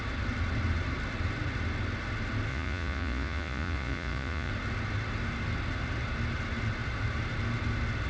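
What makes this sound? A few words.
drone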